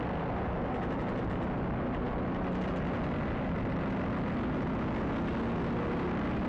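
Scooter engines running on the move in a group ride, with heavy wind rush over the microphone; the engine pitch rises a little near the end as the scooter picks up speed.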